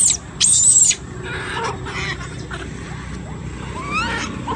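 Infant macaques squealing: two loud, very high-pitched screeches in the first second, then softer rising squeaks about four seconds in.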